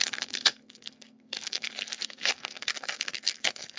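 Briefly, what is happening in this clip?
Foil Pokémon booster pack wrapper crinkling and crackling in the hands as it is opened.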